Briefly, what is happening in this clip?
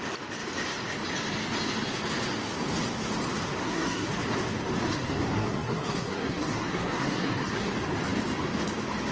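Freight cars of a manifest train rolling past: gondolas, a covered hopper and tank cars. The steel wheels make a steady rumble on the rails, with frequent clicks as they cross rail joints.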